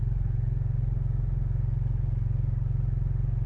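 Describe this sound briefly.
Fishing boat's engine running steadily at one speed, a loud low engine note that does not change.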